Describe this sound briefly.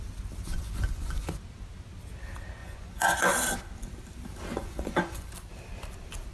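A small pump spray bottle misting a block of slime.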